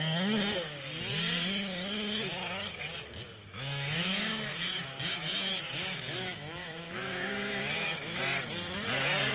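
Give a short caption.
Small two-stroke petrol engine of a 1/5-scale RC car, revving up and falling back over and over as it is driven round a dirt track.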